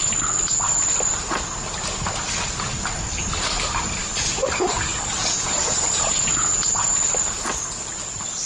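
Rainforest insect chorus: one steady high-pitched buzz that swells twice, with scattered rustles and clicks of movement in the undergrowth.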